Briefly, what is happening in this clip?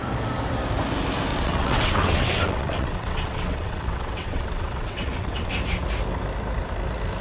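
Mercedes-Benz heavy truck with a semi-trailer driving slowly by, its diesel engine running with a low rumble and tyre noise. There are a couple of short air-brake hisses.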